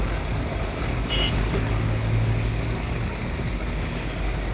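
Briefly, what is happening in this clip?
City road traffic: a steady rumble of passing cars.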